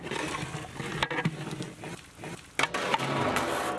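A long metal ladle stirring a big pot of bubbling, sizzling mutton masala, with a few sharp knocks of the ladle against the metal pot.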